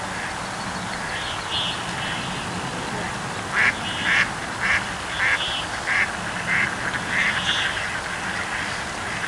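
A duck quacking: a series of about eight short quacks roughly half a second apart, the first ones loudest and the rest fading, with a few fainter calls shortly before.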